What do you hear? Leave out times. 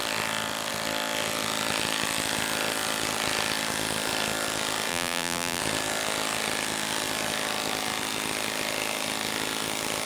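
Milwaukee M12 Stubby 1/2-inch impact wrench hammering without a break as it drives a long lag screw into a wooden stump, the tool working under heavy, sustained load.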